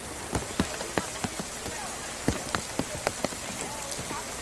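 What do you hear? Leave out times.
Rain falling, with irregular close drops tapping over a steady hiss.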